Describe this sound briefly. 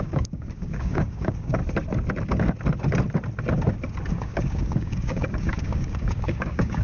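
Hooves of a harnessed draft horse clopping at a walk on a snow-covered road, many hoofbeats in a steady run. A heavy low rumble of wind on the microphone lies under them.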